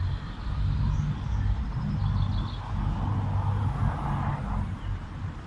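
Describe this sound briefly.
Light road traffic.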